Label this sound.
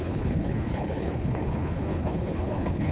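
freight train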